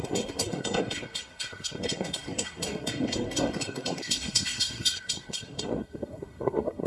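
Railroad crossing warning bell ringing in a fast, even series of strikes, about four a second, while the crossing gates lower. The ringing stops about five and a half seconds in, once the gates are down. A low, uneven rushing noise runs beneath it.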